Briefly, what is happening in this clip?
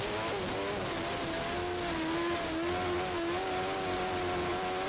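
1000cc micro sprint car's engine at racing speed, heard from the cockpit.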